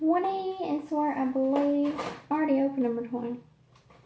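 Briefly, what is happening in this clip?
A woman's voice singing a wordless tune in long held notes, in three phrases. A few sharp handling clicks come just before the first phrase.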